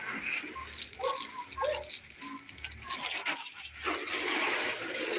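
Water from a garden hose spraying against a car's tyre, wheel arch and side panels and splattering onto concrete: a dense, uneven hiss and splash.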